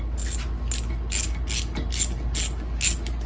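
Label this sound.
ratchet wrench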